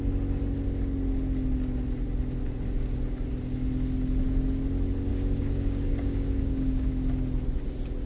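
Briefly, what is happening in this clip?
Car engine and tyre rumble heard from inside the cabin while driving slowly over a dirt road: a steady hum that rises and falls a little in pitch with speed, with a few sharp clicks.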